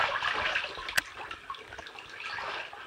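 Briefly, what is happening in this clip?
Bathwater sloshing and splashing in a filled bathtub as legs in jeans and boots move through it, in several louder surges between quieter stretches.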